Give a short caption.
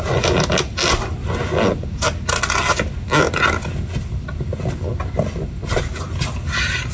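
Rubber boots scuffing and stepping on a concrete floor: scattered scrapes and light knocks as a foot is worked into a boot and the wearer shifts about, over a steady low hum.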